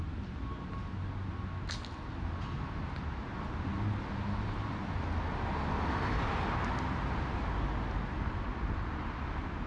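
City street traffic: a steady low rumble, with a vehicle passing that swells and fades in the middle, and a single sharp click about one and a half seconds in.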